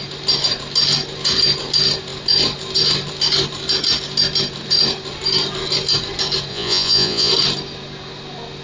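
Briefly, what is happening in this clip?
Old hand-cranked sewing machine stitching.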